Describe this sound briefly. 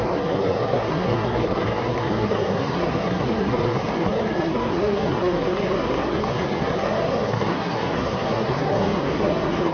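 RS-25 liquid-fuel rocket engine in a static test firing: a loud, steady, unbroken rush of noise that holds the same level throughout.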